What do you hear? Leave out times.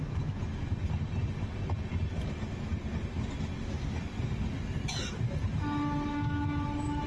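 Indian Railways passenger coaches rolling past: a steady low rumble with sharp wheel clacks.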